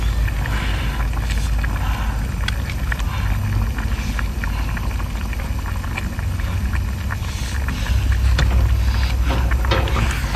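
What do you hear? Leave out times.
Close-miked eating: biting into and chewing cooked seafood.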